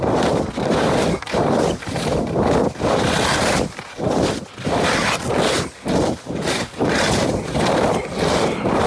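Skis scraping and bumping over packed snow in quick, rhythmic mogul turns, a loud hiss that surges about twice a second with each turn.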